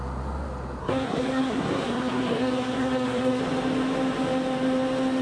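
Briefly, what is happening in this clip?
Claas Jaguar 940 forage harvester chopping maize, its engine and chopper running under steady load with a strong, steady whine.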